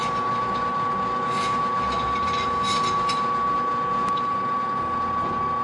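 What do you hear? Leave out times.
Benchtop drill press running steadily with a constant high whine, turning a microstop countersink cutter.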